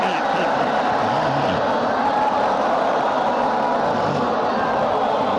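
Many voices reciting Quranic verses together in unison, a loud, dense, steady chorus in which no single voice stands out.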